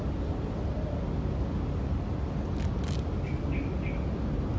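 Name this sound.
outdoor ambience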